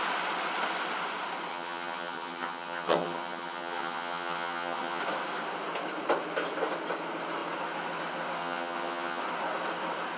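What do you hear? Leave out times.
A vehicle driving through floodwater, heard from inside the cab: steady engine and water noise that swells several times as the water rushes under and over the car.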